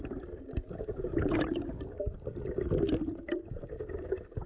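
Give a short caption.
Muffled underwater water noise with bubbling and gurgling and scattered small clicks, heard from below the surface as a diver swims down.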